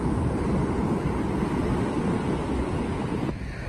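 Small waves washing up and draining back on a sandy shore, a steady rushing wash with wind rumbling on the phone's microphone. The wash cuts off abruptly near the end, leaving a quieter hiss.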